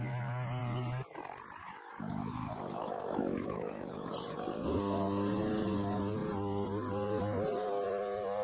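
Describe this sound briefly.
Stihl two-stroke chainsaw cutting through logs, its engine pitch rising and sagging as the chain bites and clears the cut.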